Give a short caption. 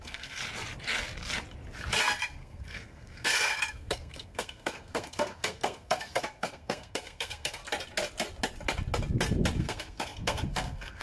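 Snow shovel blade scraping and chipping at ice on pavement in repeated strokes.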